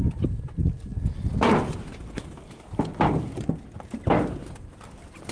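A hand-held bird beating its wings in three short, sudden flurries, the first the loudest, over rustling handling.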